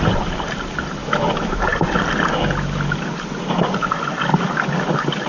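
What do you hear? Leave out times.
Stand-up paddle strokes and water splashing around an inflatable paddleboard, with a few sharp knocks of the paddle.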